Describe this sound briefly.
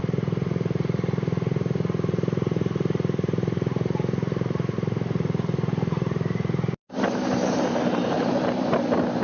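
Motorcycle engine under way with wind buffeting the microphone.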